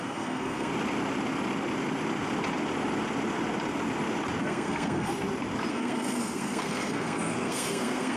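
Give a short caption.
Mack automated side-loader garbage truck running, its engine revved to drive the hydraulic arm that grips, lifts and tips a wheeled trash cart into the body, with a few sharp knocks and short hisses of air.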